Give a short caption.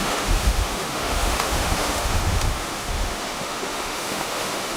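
Heavy wind-driven thunderstorm rain pouring onto pavement: a dense, steady hiss, with gusts of wind buffeting the microphone as low rumbles.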